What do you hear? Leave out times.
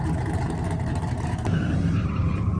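Drift cars sliding at high revs, engines running hard with tyre skid noise, in several cut-together clips.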